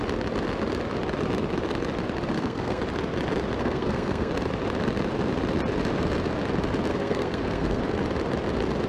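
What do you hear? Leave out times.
Large fireworks display fired from the Burj Khalifa: a dense, unbroken barrage of bangs and crackles that blend into one continuous rumble.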